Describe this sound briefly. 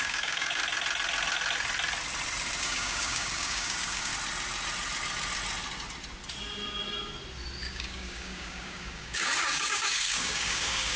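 Ford F-150 EcoBoost V6 engine running with a timing-chain noise: the chain slaps while a discharged hydraulic tensioner builds oil pressure, a cold-start fault that Ford covered with a recall campaign.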